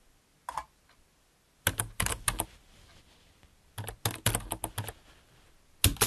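Typing on a computer keyboard in bursts of keystrokes: a few scattered keys, a quick run about one and a half seconds in, a longer run about four seconds in, and two final keystrokes near the end.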